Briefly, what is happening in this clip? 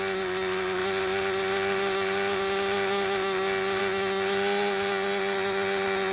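SuperTigre G51 two-stroke glow model-airplane engine turning a 10x6 propeller, running steadily at a high, even pitch with no change in speed. It is being broken in after a crash rebuild, run rich and not yet peaked.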